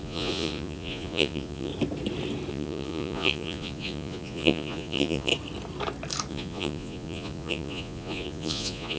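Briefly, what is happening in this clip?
A person chewing a mouthful of pulled pork burger with her mouth closed: faint, irregular mouth clicks.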